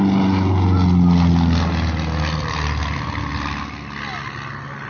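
Propeller airplane making a low pass overhead: a loud engine and propeller drone that drops in pitch as it goes by, then fades as it flies away.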